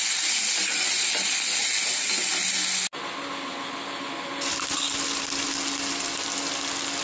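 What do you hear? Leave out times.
Spices and onion paste sizzling in hot oil in a kadai, with a metal spatula scraping and clicking against the pan as the mixture is stirred.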